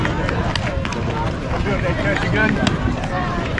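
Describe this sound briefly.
Indistinct voices at a distance, chatter and a few drawn-out calls, over a steady low rumble, with a few sharp clicks.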